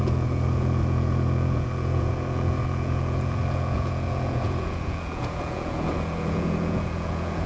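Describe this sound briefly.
Small motorbike engine running under way, its note shifting up and down several times through the ride.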